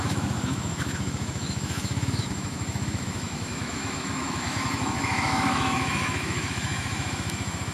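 A steady low engine rumble with a fine, even pulsing, like a motor running at a steady idle.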